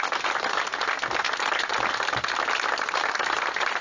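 Crowd applauding steadily, a dense mass of many hands clapping at the close of a speech.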